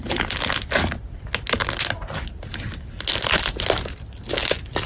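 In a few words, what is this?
slime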